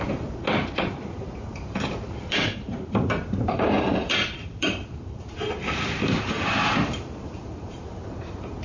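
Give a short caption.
Small screws and nuts being tightened to fasten a taillight resistor to its metal bracket: irregular clicks, taps and scraping rubs of small metal parts and a tool, in short clusters with brief pauses.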